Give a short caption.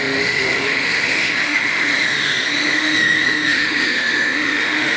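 Car spinning donuts.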